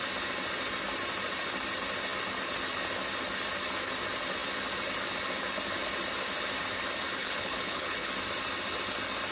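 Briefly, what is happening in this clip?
KitchenAid Classic Plus tilt-head stand mixer running steadily at speed, its wire whip beating cream cheese and whipping cream to a firm cheesecake filling.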